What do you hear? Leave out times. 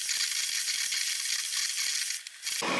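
Electric hand mixer running, its beaters whirring and rattling in a stainless steel bowl as it beats butter, sugar and eggs until foamy.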